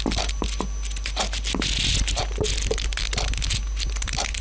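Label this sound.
clicks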